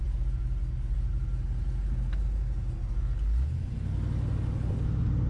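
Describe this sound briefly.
1957 Chevrolet Bel Air's 350 V8 with headers and dual exhaust, heard from inside the cabin as the car pulls onto the road. It runs low and steady.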